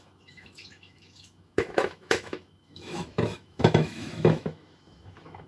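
Plastic salad spinner parts being handled: a couple of sharp knocks about two seconds in, then a busier clatter of plastic on plastic a second later as the basket of kale and the bowl are moved.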